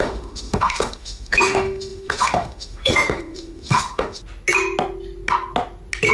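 Hand percussion tapped out without a tune: a slow, uneven string of knocks and taps from a plastic cup and wooden spoons, about two a second, many with a short ringing note after the strike.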